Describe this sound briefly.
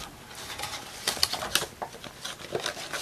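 Paper being handled by hand: irregular rustling and crinkling with scattered short, crisp taps and clicks.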